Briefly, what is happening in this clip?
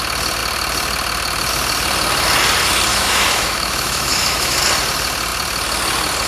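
Mercedes-Benz MBE906 inline-six turbodiesel idling steadily, with a constant high whine over the engine drone.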